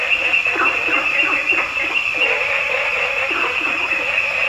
蓮花池藥用植物標本園, 五城村 Yuchih Township - Dogs barking and Frogs chirping
Dogs barking, Frogs chirping
Zoom H2n MS+ XY
Yuchi Township, 華龍巷43號, 3 May